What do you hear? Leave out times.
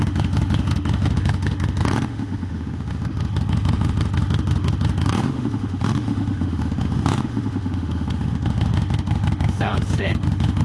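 Harley-Davidson Sportster Iron 1200's air-cooled 1200 cc V-twin, with Vance & Hines Shortshots Staggered exhaust and a high-flow air intake, idling steadily just after starting.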